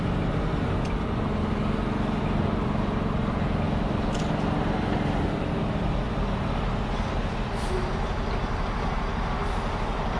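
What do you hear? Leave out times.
Semi truck's diesel engine running while the truck drives: a steady low drone with road noise.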